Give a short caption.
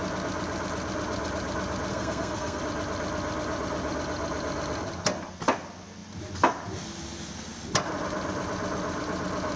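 Richpeace automatic sewing machine running steadily as it stitches quilting lines through leather and wadding.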